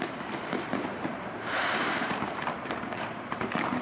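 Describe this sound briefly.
Fireworks display: a dense, continuous run of aerial shell bursts, many bangs in quick succession.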